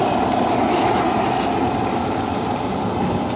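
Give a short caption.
Märklin gauge 1 model freight train running along the garden track, its rumble slowly fading as the wagons roll away.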